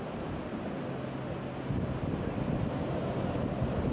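Sea surf breaking and washing up a sandy beach, a steady rushing that grows a little louder about two seconds in.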